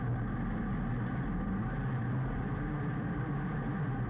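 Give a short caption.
Small open-class dirt-track race car's engine running hard at racing speed, heard from a camera mounted in the car's roll cage.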